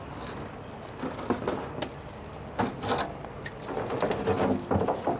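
Scratchy rubbing and scraping, with a few clicks, as a rubber window seal is worked out of a VW T25 van's window frame. It grows louder and busier over the last few seconds. Small birds chirp faintly in the background.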